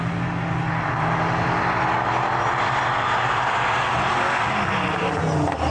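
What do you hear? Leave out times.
Swapped V8 engine in an off-road Jeep running at high revs with a steady note as the Jeep slides through snow.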